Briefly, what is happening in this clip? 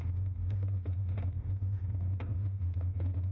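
Steady low rumble of a bicycle's ride vibration and tyre noise, picked up through the seat-post mount of a GoPro Hero 2 in its housing, with occasional small knocks from bumps in the surface.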